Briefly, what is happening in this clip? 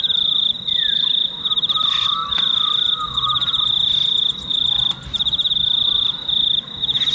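A cricket chirping.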